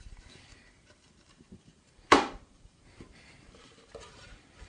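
Light handling of plywood pieces while a half-inch plywood piece is test-fitted into a freshly cut dado, with one sharp wooden knock about two seconds in.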